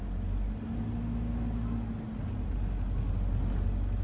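Minibus cabin noise while driving: a steady low engine rumble with a faint hum and road noise.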